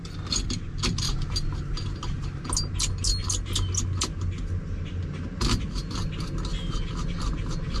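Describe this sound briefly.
Light metallic clicks and rattles of small steering-wheel hub parts being fitted by hand.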